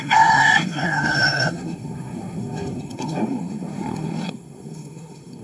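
A rooster crowing once, about two seconds long: a few short notes run into one long held note. A steady low hum lies underneath, and there is a single click near the end.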